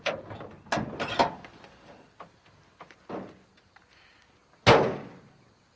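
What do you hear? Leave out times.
Knocks and clatter from an old open car as someone climbs out over its side.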